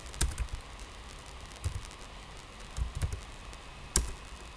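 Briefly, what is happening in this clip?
Typing on a computer keyboard: bursts of key clicks and thumps, with short pauses between, over a steady hiss.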